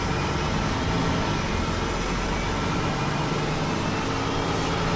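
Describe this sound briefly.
Mercedes-Benz Citaro C2 city bus under way: the engine runs steadily, with a whine that rises and falls in pitch several times as the bus speeds up and slows down.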